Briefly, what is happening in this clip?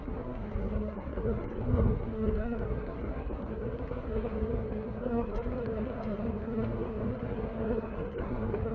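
A crowd of honeybees buzzing right at the microphone as they crawl through the perforated grid of a hive's pollen trap: a dense, steady hum. A few soft knocks sound along the way.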